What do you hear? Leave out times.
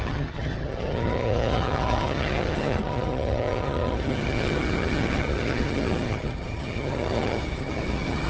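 A train running behind Beyer-Garratt steam locomotive 6029, heard from a carriage window: a steady rumble and clatter of wheels on the track.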